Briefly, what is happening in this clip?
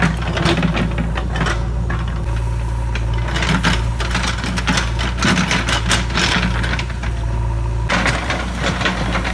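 JCB 3DX backhoe loader's diesel engine running steadily as the backhoe digs, with frequent irregular clanks and rattles from the arm and bucket.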